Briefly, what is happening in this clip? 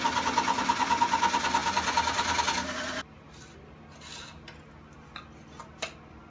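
Drill-powered homemade wooden scroll saw running and cutting plywood.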